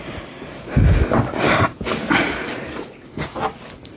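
Handling noise from a phone and plush toys being moved: short rustles and scrapes, with a dull thump about a second in.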